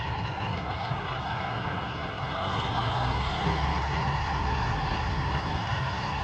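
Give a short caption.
Diesel engine of a large crawler bulldozer running under load while pushing rock and soil.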